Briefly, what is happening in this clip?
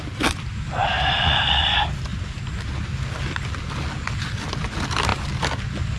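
Biting into and chewing a dry, crunchy cracker close to the microphone.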